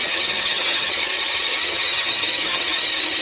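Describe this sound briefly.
DeWALT DCD999 cordless combi drill running in first speed under load, boring through timber with a 54 mm self-feed bit. The motor runs steadily with a high whine that holds its pitch.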